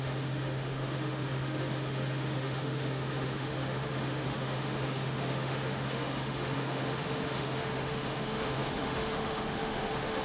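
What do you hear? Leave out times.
Modern combine harvester running steadily while harvesting soybeans, a constant engine hum with higher tones above it.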